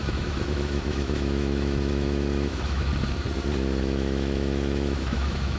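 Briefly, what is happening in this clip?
Suzuki GSX1300R Hayabusa's inline-four through a Tech Surf carbon muffler, accelerating through the gears: the engine note climbs and drops at each upshift, holds steady while cruising.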